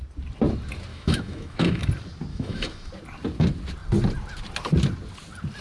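Footsteps and thumps on a boat's deck as someone walks across it: a series of irregular knocks, about seven in all.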